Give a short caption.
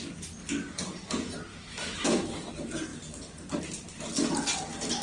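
Mice moving on and around a glass box trap with a wire-mesh lid: scattered light taps and scrabbling.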